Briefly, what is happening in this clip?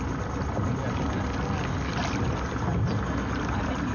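Steady, high-pitched insect chirring that pulses rapidly.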